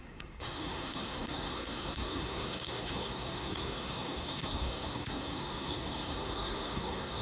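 Cling film over a tray of soft bread crinkling and clicking a few times as a finger presses on it, over a steady high hiss.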